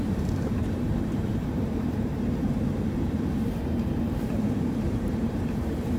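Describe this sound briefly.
Steady low rumble of an Airbus A380's engines and rushing air, heard inside the passenger cabin during the climb just after takeoff.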